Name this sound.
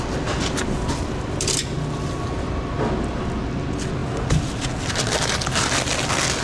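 food preparation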